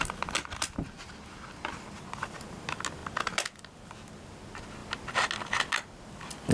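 Scissors snipping through a cardboard-backed plastic blister pack: irregular sharp clicks and snips, with the loudest snap near the end.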